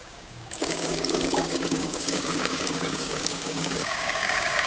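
Gasoline pouring from a car's fuel tank through a hose into a plastic bottle, starting about a second in and running steadily.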